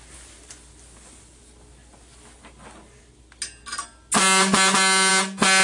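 Chrome single-trumpet truck air horn on about 90 psi of compressed air, blown in one loud steady note with a brief stutter near the end. It starts about four seconds in, after a few short faint squeaks as the air begins to flow.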